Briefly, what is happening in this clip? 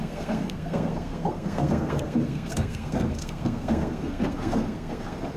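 Outboard motor of a Stabicraft 2050 Supercab aluminium boat running at slow cruising speed with a steady low hum. Water slaps unevenly against the hull, and wind buffets the microphone.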